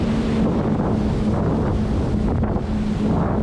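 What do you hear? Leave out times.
Jet ski engine running at a steady cruising pitch, with wind buffeting the microphone and water spray hissing.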